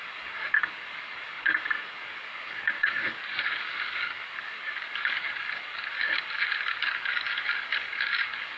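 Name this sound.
plastic bag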